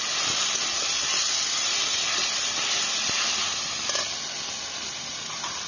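Spinach and eggplant sizzling with a steady hiss as they dry-fry in a hot kadai, stirred with a flat metal spatula, with a few light scrapes of the spatula about two and a half and three and a half seconds in.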